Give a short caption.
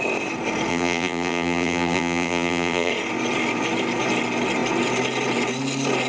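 Garbage disposal grinding a frozen lemon-and-vinegar cube with hot tap water pouring into the drain.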